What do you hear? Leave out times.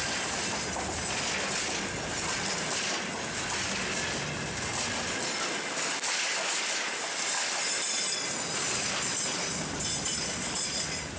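Covered hopper wagons of a freight train rolling past at close range: a steady rumble of wheels on rail, with clattering as the wheels cross the rail joints.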